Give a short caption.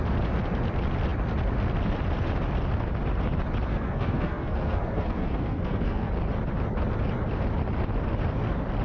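Steady heavy wind rush and rumble on the microphone while riding a Honda PCX 125 scooter at speed, with the scooter's running and road noise blended underneath.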